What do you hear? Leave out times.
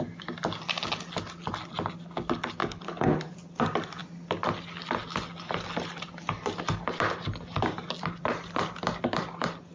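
Slime being squished and kneaded by hand: a run of irregular sticky clicks and pops.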